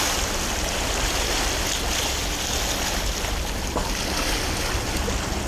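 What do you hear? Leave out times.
Harbour water washing against the quay.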